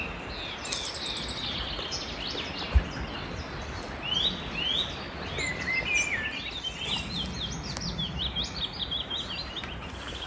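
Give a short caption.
Woodland birds singing and calling.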